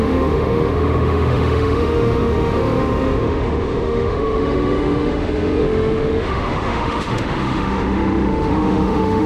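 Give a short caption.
Kart engine running hard, heard onboard close to the driver.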